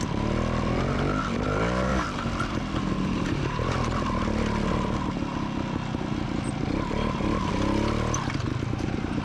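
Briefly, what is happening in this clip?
Trials motorcycle engine running continuously while riding, its revs rising and falling repeatedly as the throttle is worked.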